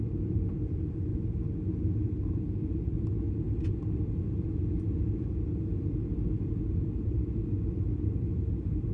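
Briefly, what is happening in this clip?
Cabin noise of a Boeing 737-800 landing: a steady low rumble of engines and airflow on final approach.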